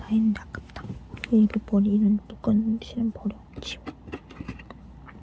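A woman's soft, murmured voice in short broken phrases, too low to make out, with small sharp clicks and rustles of hands handling fabric and scissors.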